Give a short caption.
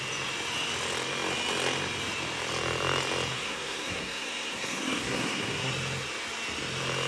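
Electric hand mixer running, its beaters churning a thick cream cheese and peanut butter pie filling in a plastic bowl.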